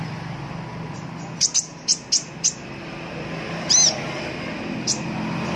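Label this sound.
sunbird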